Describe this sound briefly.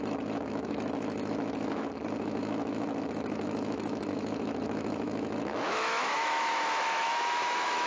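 Drag-racing motorcycle engines idling.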